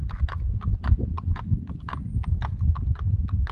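Hooves of a Rocky Mountain Horse gelding under saddle, a quick, even clip-clop of about four to five hoofbeats half a second in his smooth, ground-covering gait, over a low rumble.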